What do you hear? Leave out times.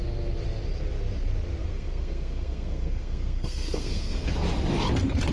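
MAZ-105 city bus standing at a stop with its engine rumbling steadily.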